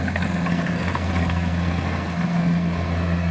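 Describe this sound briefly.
Kubota DC-70 combine harvester's diesel engine running steadily under load as the machine harvests rice, a low steady drone.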